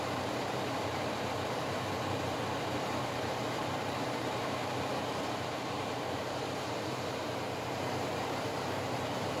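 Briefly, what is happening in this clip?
Jet engines and rushing air heard from inside a Su-27's cockpit in formation flight: a loud, steady hiss with a low hum underneath.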